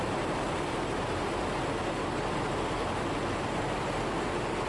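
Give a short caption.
Steady running noise of idling diesel semi trucks, an even rumble and hiss with a low hum that does not change.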